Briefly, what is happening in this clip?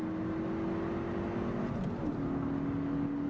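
Ford Focus ST's turbocharged 2.0-litre four-cylinder engine, heard from inside the cabin, revving hard under acceleration with its pitch climbing steadily.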